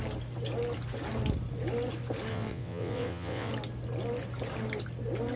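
Consul 13 kg top-load washing machine agitating a load of towels in water: a steady motor hum, a whirring that rises and falls about twice a second, and water sloshing.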